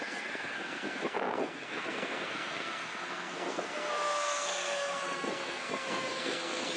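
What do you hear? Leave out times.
Fire engine's mechanical siren winding down, its pitch sliding slowly lower.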